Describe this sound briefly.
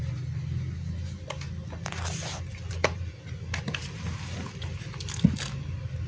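Kittens play-fighting: scuffling and rustling, with a few sharp knocks.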